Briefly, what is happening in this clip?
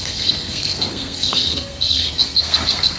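Birds chirping and trilling in fast repeated phrases, with a few low rumbles underneath.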